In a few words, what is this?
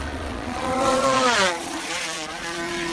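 motorcycle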